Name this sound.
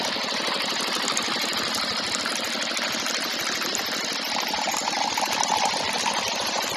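water pump engine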